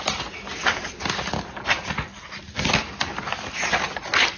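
Paper pages of a grid-paper exercise book being leafed through by hand: irregular rustles and flicks of paper, loudest a little after four seconds in.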